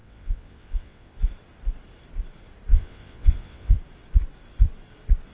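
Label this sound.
footsteps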